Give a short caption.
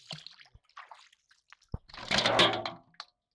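Shallow water splashing and sloshing as someone wades through it, in irregular bursts with quiet gaps between.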